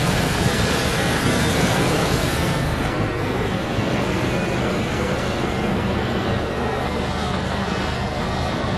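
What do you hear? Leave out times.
Belanger Vector in-bay automatic car wash spraying water over the car, heard muffled from inside the cabin over a steady low hum.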